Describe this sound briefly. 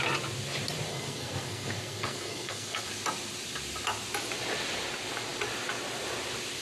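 Scattered light metallic clicks and clinks of a hand tool and pin hardware on the steel pivot of a dozer log arch, over a steady hiss of shop background noise.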